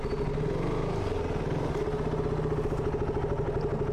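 A small combustion engine running steadily close by, with an even, rapid pulse.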